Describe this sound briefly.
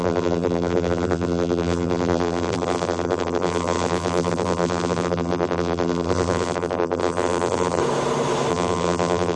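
A fishing vessel's diesel engines running with a loud, steady drone and a low hum that fades in and out.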